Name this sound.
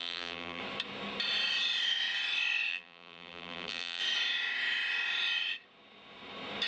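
disc sander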